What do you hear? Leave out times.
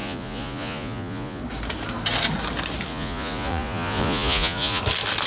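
Plastic shopping bags rustling and crinkling as shopping is packed at a supermarket self-checkout after payment, with scattered clicks and knocks.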